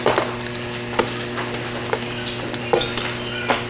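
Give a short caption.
Ostrich chicks' beaks pecking and tapping against a metal pan as they pick insects out of it: irregular sharp clinks, sometimes several close together. A steady low hum runs underneath.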